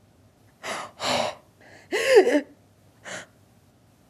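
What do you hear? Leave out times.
A woman gasping in harsh, ragged breaths, about eight of them with pauses between.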